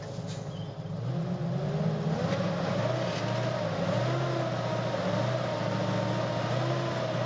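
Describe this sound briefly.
Car engine revving hard under load as a Lada Niva stuck in bog mud is pulled out on a tow cable, the engine note holding fairly steady.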